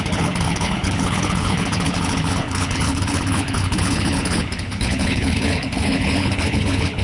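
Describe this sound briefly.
Turbocharged drag-racing Mustang's engine idling loudly and steadily.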